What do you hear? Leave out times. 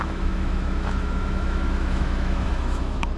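Honda Passport's V6 engine running steadily at low speed as the SUV manoeuvres slowly on the trail.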